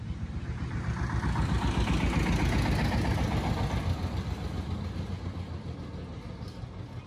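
Small engine of a three-wheeled engine van running with a rapid, even beat while its hydraulic tipper bed is lowered. The engine swells louder from about a second in and eases off again after about three seconds.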